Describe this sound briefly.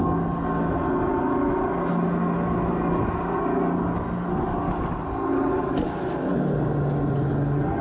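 Electric go-karts running on a rooftop race track.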